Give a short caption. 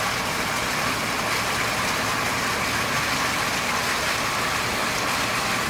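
Steady rush of water falling down a living-wall waterfall, with a faint low hum underneath.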